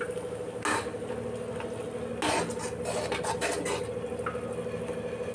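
A spoon stirring curry in an iron kadhai, knocking sharply against the pan about three times over a steady hum; it cuts off suddenly near the end.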